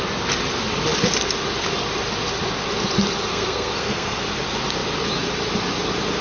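Western honeybee (Apis mellifera) colony buzzing as a steady hum from an opened hive box full of comb frames, with a few light knocks about a half to three and a half seconds in.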